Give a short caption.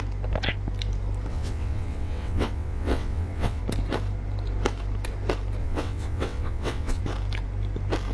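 Ice coated in matcha powder being chewed close to a clip-on microphone.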